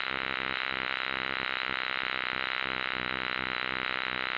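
A steady chorus of trilling frogs, heard as one continuous pulsing buzz.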